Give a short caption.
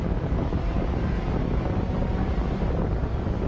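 A four-cylinder race car's engine at racing speed, heard from on board over heavy wind and road noise. Its pitch climbs as it accelerates and drops back between climbs, several times over, as it works around the short oval.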